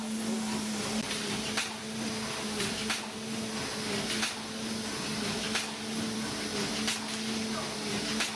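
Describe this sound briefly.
Automatic horizontal doypack pouch packing machine running: a steady motor hum under a noisy mechanical din.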